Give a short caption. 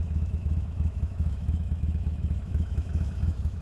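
Motorcycle engine idling.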